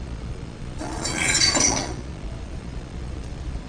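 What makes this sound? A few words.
glass jar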